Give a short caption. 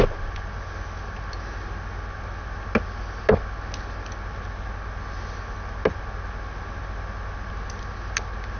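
Scattered sharp clicks and knocks from ECG lead wires and their clips being handled, about ten in all.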